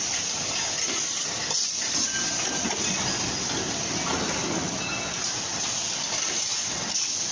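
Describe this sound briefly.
Machinery din of an automated pressure cooker production line, with punch presses, robotic transfer arms and conveyors running together: a steady high hiss over a dense mechanical clatter with scattered knocks.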